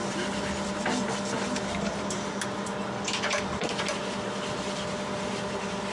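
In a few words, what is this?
hum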